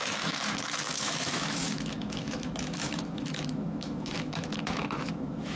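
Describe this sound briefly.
Crinkling of a plastic LEGO parts bag being opened and handled, with many small plastic LEGO bricks clattering as they are poured out and spread across a tabletop.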